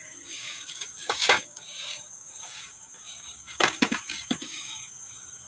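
A few sharp knocks and clunks, one about one and a half seconds in and a quick cluster around four seconds, over a steady high-pitched insect drone.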